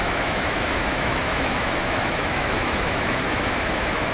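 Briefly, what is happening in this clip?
Rushing water of a rocky mountain stream, a steady hiss.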